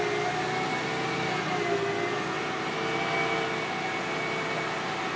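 Mercedes-Benz E-Class sedan's engine idling steadily, with a few faint steady whining tones over the running sound.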